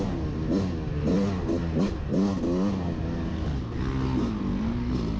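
Two-stroke enduro dirt bike being ridden hard, its engine revving up and dropping back again and again as the throttle is worked and gears change.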